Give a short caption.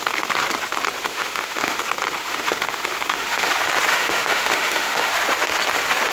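Rain drumming on a tent's nylon fly and the tarp stretched over it, a dense, steady patter of drops.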